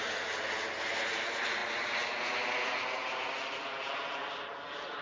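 Small gas turbine engine of a radio-controlled model jet in flight, a steady jet whine and rush passing overhead. It swells through the middle and eases off a little toward the end.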